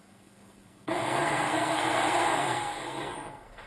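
Electric countertop blender running: a steady motor whir that starts abruptly about a second in, runs for about two seconds and dies away near the end.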